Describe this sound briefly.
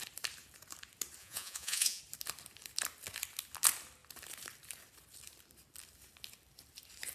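Thin plastic wrapping crinkling and tearing as hands peel it off soft clay pieces.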